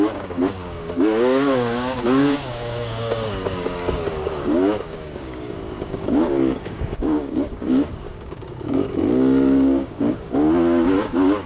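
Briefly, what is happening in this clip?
Beta off-road dirt bike engine revving up and dropping back over and over as it is ridden hard over rough ground. The bike's chassis clatters and knocks over the bumps.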